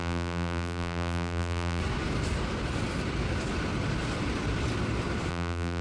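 Steady low rumbling background noise of a parking garage, with faint, regular footsteps.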